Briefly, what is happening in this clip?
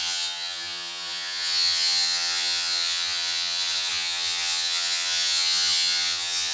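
Angle grinder grinding down weld beads on galvanized hollow steel tubing, a steady rasping grind with a high motor whine that sags under load and climbs back.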